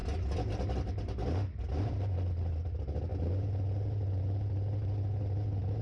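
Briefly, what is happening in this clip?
Engine of a Hallett long-deck boat running under way, with rushing water and wind.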